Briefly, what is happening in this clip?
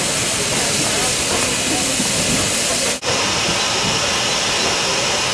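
LMS Black Five 4-6-0 steam locomotive standing at a platform, steam hissing steadily from the engine.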